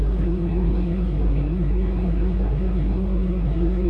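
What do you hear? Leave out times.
A city transit bus's engine drone heard from inside the cabin.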